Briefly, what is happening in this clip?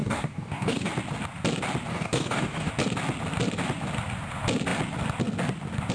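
Carbide cannons, milk churns loaded with calcium carbide, firing one after another.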